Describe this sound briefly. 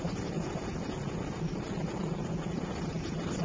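Boat motor running at a steady speed as the boat moves through the marsh, an even drone with wind buffeting the microphone.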